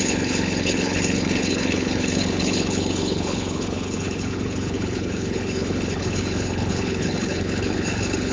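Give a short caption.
Engine of a small tracked farm carrier running steadily.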